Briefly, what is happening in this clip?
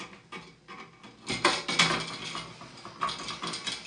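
Irregular metallic clicks and rattles of stiff electrical wires being bent and twisted together by hand inside a metal switch box.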